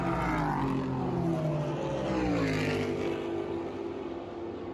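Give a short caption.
Race cars passing at speed close by, one after another, each engine note dropping in pitch as the car goes past. Gear changes are heard between the passes.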